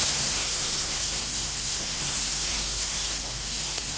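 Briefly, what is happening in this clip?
Tall grass rustling and brushing against the camera as it is carried through the grass.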